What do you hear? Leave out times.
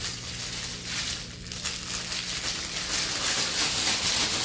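Thin white plastic bag being crinkled and rustled in the hands.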